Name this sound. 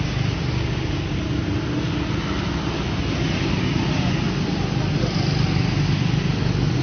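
vehicle engine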